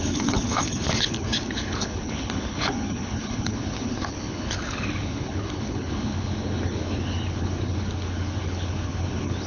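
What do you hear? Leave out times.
Steady, high-pitched insect chorus that runs without a break.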